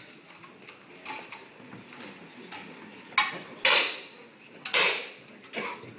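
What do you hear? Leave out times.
10 m air rifles firing: several sharp reports spread through, each dying away in a short echo, with fainter mechanical clicks between the shots.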